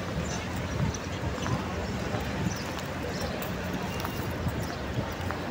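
Footsteps on stone paving, picked up by a handheld phone while walking: an uneven run of soft low thumps over a steady low rumble on the microphone.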